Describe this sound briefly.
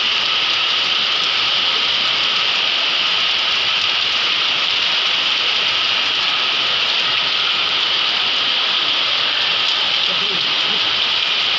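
Heavy rain falling: an even, steady hiss.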